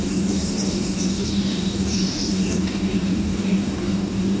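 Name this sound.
chirps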